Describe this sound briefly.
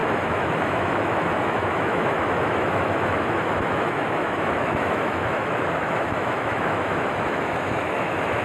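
Mountain stream rushing over rocks and small cascades: a steady, even rush of water.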